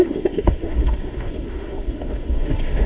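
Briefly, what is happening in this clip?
Underwater sound picked up by a diver's camera: a steady low rumble with gurgling and scattered clicks.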